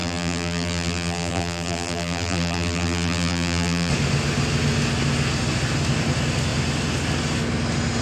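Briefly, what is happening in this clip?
Neoplan K4016td city bus pulling away and accelerating, heard from inside the cabin.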